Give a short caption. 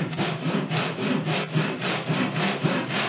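Gyokucho Japanese pull saw with a rip blade cutting down a tenon cheek in 8/4 sipo (African mahogany), in quick, steady back-and-forth strokes.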